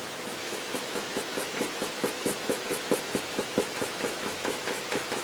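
Faber-Castell Polychromos coloured pencil drawing short quick strokes on hot-press watercolour paper, a faint scratching at about four or five strokes a second, starting about a second in.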